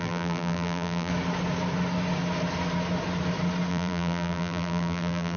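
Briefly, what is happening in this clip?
Kubota DC-95 combine harvester's diesel engine running steadily under load while the machine cuts and threshes rice, a constant engine hum with the clatter of the harvesting works.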